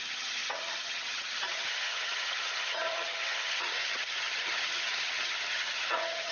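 Hot oil sizzling steadily in a large steel pan as ginger, garlic, green chillies and dried red chillies are tempered in it, with a steel ladle stirring and scraping against the pan about five times.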